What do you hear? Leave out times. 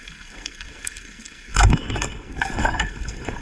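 Underwater coral-reef crackle: scattered faint clicks over a low hiss.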